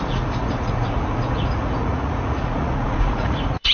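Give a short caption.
Barn swallows chirping at the nest: a faint quick series of high chirps.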